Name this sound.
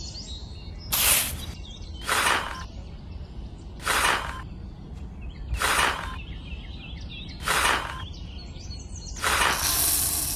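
pouring grain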